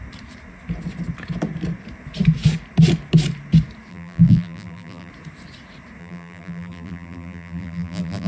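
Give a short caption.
Hands and small tools handling a smartphone on a workbench: light scratching and rubbing with faint clicks.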